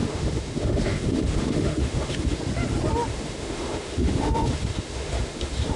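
A few short bird calls, about three and four and a half seconds in, over a faint rumble of wind on the microphone.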